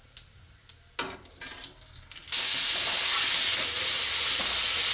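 Chopped cabbage, carrot, capsicum and tomato frying in hot oil in an aluminium kadai while being stirred with a slotted spoon. After a few light clicks and a brief rustle, a loud, steady sizzle starts abruptly about two and a half seconds in.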